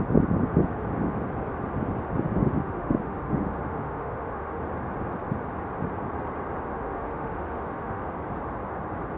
Gagarin Square. I recorded what was happening around me. Mostly you can hear the sound of passing cars. The evening of January 27, 2020. The sound was recorded on a voice recorder.